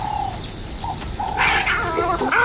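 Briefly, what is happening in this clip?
Wild animal calls.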